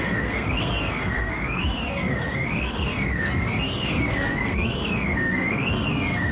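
Car alarm sounding: a siren tone sweeping down and back up about once a second, repeating steadily over a low background rumble.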